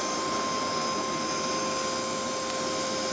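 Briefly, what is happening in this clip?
An air blower on a diesel heater's exhaust heat exchanger runs with a steady whir and a constant hum. The diesel heater runs alongside it.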